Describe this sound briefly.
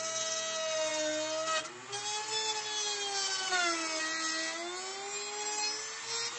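Compact trim router cutting a groove in wood at a reduced depth so as not to strain the motor.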